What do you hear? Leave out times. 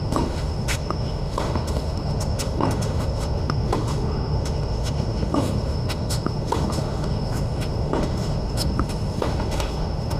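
Tennis rally on an outdoor hard court.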